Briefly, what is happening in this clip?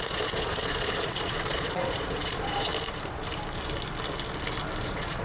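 Boiling water poured in a steady stream from a kettle into a pressure cooker, splashing into the liquid already in the pot.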